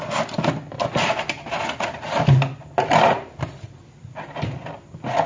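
Cardboard and plastic packaging being handled as an earphone box is opened and its clear plastic tray slid out: irregular rustling, scraping and small clicks, the loudest scrape about two and a half seconds in.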